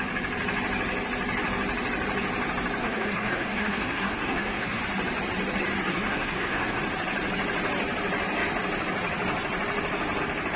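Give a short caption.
Compressed-air spray gun hissing while spraying car paint, over a steady mechanical hum.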